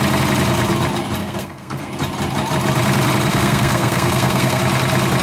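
Computerized embroidery machine, covers removed, stitching steadily with a fast rattle of needle strokes as its new rotary hook is test-run; it runs smoothly. It briefly slows and goes quieter about one and a half seconds in, then picks up again.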